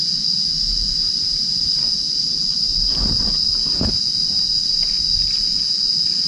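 Steady high-pitched chorus of forest insects, with a few faint rustles of dry leaf litter around the middle.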